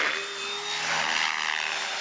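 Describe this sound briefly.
Stretched MSH Protos electric RC helicopter in flight: the whoosh of its 470 mm main rotor blades over a steady whine, swelling and fading as the helicopter moves about.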